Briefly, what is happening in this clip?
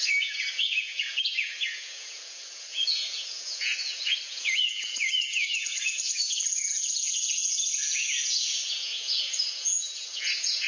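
Dense, continuous chirping and twittering of many small birds.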